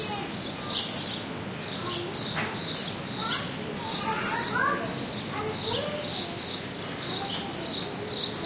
High Noon in Suburbia
..the family, the neighbors, their kids and the Easter Bunny.
ambience, Neubaugebiet, Baden-Wuerttemberg, neighborhood, Suburbia, Ostern, banlieue, Eningen, kids, High-Noon, ambiance, gardens, families, suburban, Easter, urban, suburbs, atmosphere, springtime, backyards, Stuttgart, bourgeoise-hood, field-recording, residential